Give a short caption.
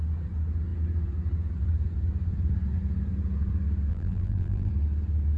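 Steady low rumble of an Amtrak diesel locomotive as it slowly approaches the crossing.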